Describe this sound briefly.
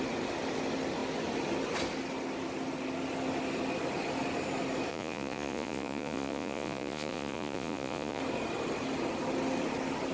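Steady low hum with a higher whine under street noise, broken by a few sharp knocks: tools striking a shop's glass front.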